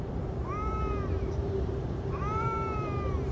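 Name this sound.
cat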